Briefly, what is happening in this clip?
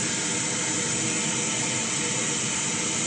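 Steady hiss-like test noise played loud through a newly built loudspeaker cabinet while the system is measured and tuned.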